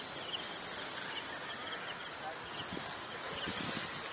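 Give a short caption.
Field insects calling steadily: a continuous high-pitched drone.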